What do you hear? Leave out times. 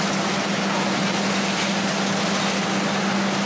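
Hydraulic demolition excavator running steadily with a constant low hum, over the rumble and clatter of the building's concrete and brick being torn down.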